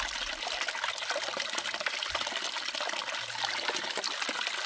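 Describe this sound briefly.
Water pouring steadily into the head of a small hose-fed gold sluice and running down its mat.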